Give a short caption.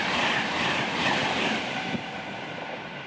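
InterCity 225 express, hauled by a Class 91 electric locomotive, passing through at speed: a loud rush of wheels and air.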